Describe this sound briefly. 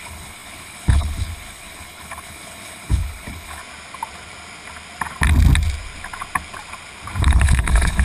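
Whitewater rapids rushing around a canoe.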